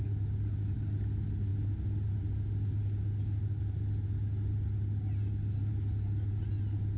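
Turboprop airliner cabin noise beside the propeller: a steady low propeller drone over engine rumble and air rush, unchanging throughout.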